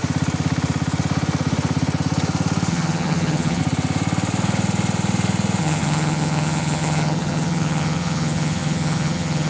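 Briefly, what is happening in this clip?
Riding lawn mower engine running steadily while the mower is driven along.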